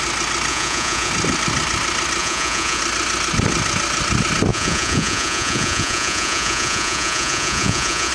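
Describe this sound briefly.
Belgian level-crossing warning bells ringing without pause while the barriers are down, the signal that a train is approaching, over the idling engines of waiting cars.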